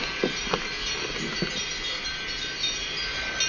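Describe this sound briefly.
Many steady high ringing tones layered together, chime-like.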